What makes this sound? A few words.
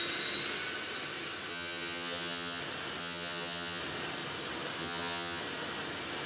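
ducted fan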